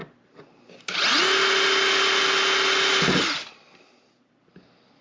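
Drill press spinning up about half a second in, running steadily for about two and a half seconds with a small twist bit boring a screw hole through a plastic cover, then winding down.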